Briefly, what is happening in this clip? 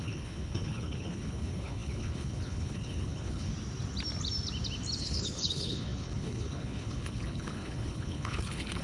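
Lakeshore ambience.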